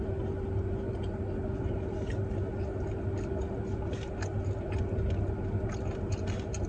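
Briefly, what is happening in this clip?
Steady low hum of a running car, heard inside the cabin.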